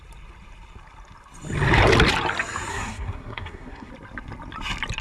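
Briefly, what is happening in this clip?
Scuba diver breathing through a regulator underwater.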